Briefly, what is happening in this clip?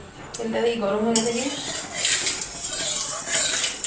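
Metal utensils clinking and knocking against an aluminium kadai on a gas stove.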